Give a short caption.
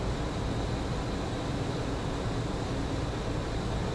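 Steady flight-deck noise of a Boeing 737NG on approach with gear down and flaps extended: a loud, even rush of airflow and engine sound, with a few faint steady tones above it.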